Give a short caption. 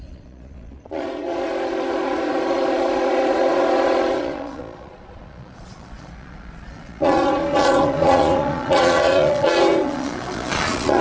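CSX diesel freight locomotive's multi-note air horn, over the rumble of the passing train.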